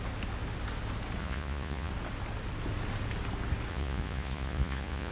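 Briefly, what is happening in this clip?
Steady rain falling, with scattered individual drops ticking through it over a low rumble.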